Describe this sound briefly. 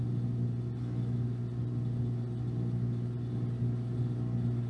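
Room tone: a steady low hum with faint higher overtones, and a few faint soft ticks.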